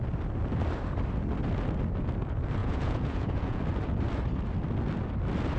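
Wind buffeting the microphone: a loud, unbroken low rumble that swells and dips unevenly, with a hiss of noise over it.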